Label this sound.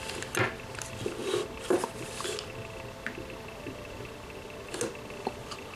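spot welder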